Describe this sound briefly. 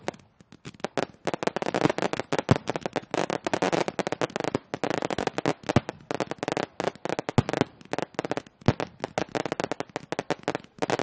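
Fireworks display: launch thumps and aerial bursts going off as sharp bangs, first in scattered clusters with short gaps.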